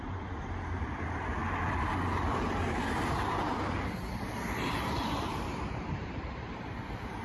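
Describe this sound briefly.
Road traffic: cars passing one after another, each swelling and fading, over a steady low engine rumble.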